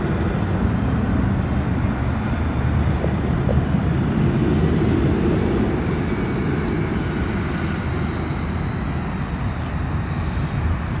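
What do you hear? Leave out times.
Distant business jet engines running on the airfield.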